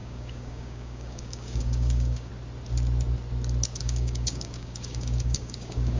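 Computer keyboard typing: quick, irregular runs of faint key clicks starting about one and a half seconds in, as a command is typed into a terminal. A low hum switches on and off underneath.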